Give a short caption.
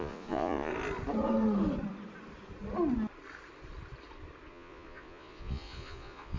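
A lion's roars and growls, a run of drawn-out calls one after another, each falling in pitch.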